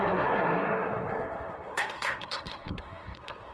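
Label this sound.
shotgun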